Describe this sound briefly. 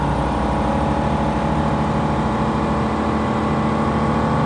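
Light aircraft's engine and propeller droning steadily in flight, with small shifts in pitch.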